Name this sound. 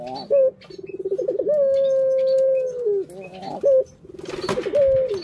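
dove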